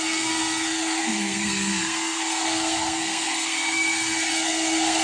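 Handheld pet grooming hair dryer switched on, starting suddenly and then running steadily: an even rush of air with a steady low hum from its motor.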